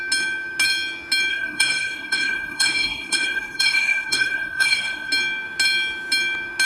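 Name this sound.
crossing bell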